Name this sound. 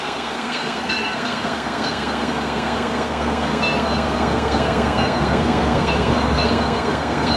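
locomotive bell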